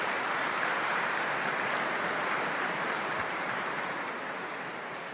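Applause from a large audience, slowly fading.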